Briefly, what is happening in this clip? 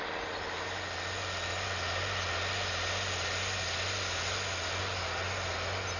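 Diesel engines of large four-wheel-drive and MFWD farm tractors running under heavy load while pulling tillage implements across a field, in power hop. Heard as a run of separate clips.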